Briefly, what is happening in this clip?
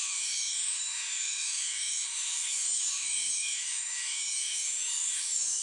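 Handheld angle grinder with a cut-off disc cutting into the steel of an old knife blade: a loud, high grinding with a wavering ring from the blade.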